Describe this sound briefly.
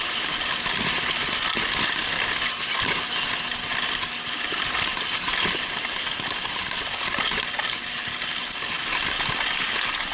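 Mountain bike descending a loose gravel and rock trail: tyres crunching over stones and the bike rattling.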